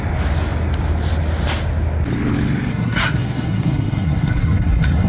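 Steady low outdoor rumble with no clear single source, with a few faint clicks and taps over it.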